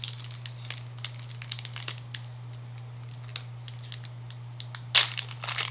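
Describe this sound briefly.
Foil wrapper of a Pokémon booster pack crinkling as it is handled and opened, a dense run of crackles.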